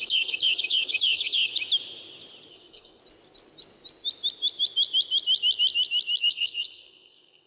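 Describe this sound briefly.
Songbirds singing.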